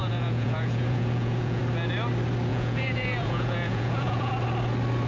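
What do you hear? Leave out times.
Aircraft engine droning steadily, heard from inside the cabin.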